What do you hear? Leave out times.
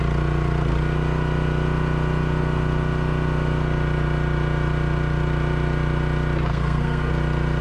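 Small gas engine of a 27-ton Crimson hydraulic log splitter running steadily under the operator's hand.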